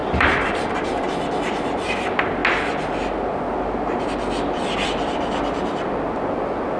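Chalk writing on a chalkboard: faint scratchy strokes, with a sharp tap of the chalk on the board about half a second in and another sharp tick a little before the middle.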